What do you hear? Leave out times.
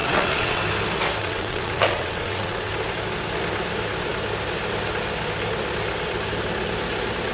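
Bobcat skid-steer loader's turbocharged engine running steadily, its low hum shifting a couple of times.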